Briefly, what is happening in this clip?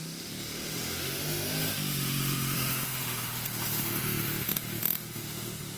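Small dirt bike engine revving up.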